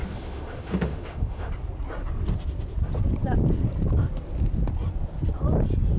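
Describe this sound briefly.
A dog's breathing and movement heard up close through a camera strapped to its back, with its long fur and harness brushing against the camera housing.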